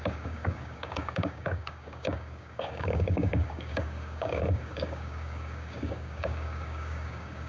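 A run of irregular clicks and knocks, some in quick clusters, over a low steady hum; the clicks stop about six and a half seconds in.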